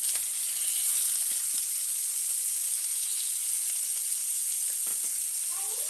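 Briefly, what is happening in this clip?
Bacon frying.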